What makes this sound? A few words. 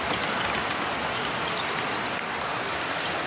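model train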